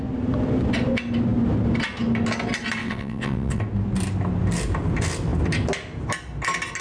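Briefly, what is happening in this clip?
Many metallic clicks and knocks of hand tools working the mounting bolts of an Incra fence rail on a table saw, tightening the rail after it has been dropped into position.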